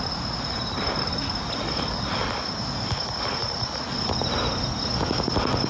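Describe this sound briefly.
Night insects trilling steadily in one continuous high-pitched tone. Occasional soft knocks and rustles close to the microphone.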